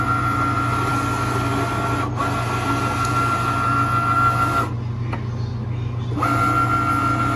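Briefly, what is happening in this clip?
Cricut Maker cutting machine drawing with a Sharpie.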